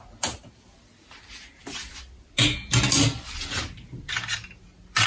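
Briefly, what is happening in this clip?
Irregular clicks and knocks of kitchen handling around a glass-ceramic hob, from wooden tongs, a wire roasting rack and the cooker's control knobs.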